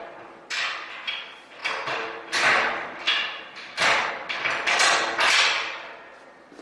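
A quick series of sharp metallic knocks and clanks, two or three a second, each ringing briefly, from hands working at a steel-tube landing-gear leg and its newly fitted wheel. The knocks stop about six seconds in.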